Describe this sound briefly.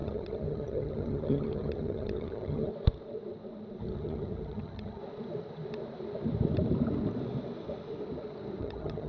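Scuba diver's regulator breathing underwater.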